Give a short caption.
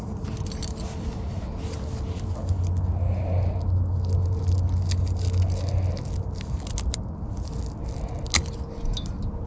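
Scattered small clicks, light rattling and scraping of fishing gear being handled in a kayak.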